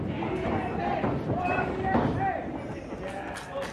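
A few dull thumps of wrestlers' boots on the ring canvas as an elbow tie-up breaks, over scattered voices from the audience.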